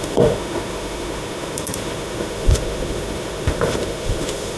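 Small clicks and light knocks of a CD4017 chip being pressed by hand into its 16-pin IC socket on a circuit board, with one sharp click about half a second in and softer taps after.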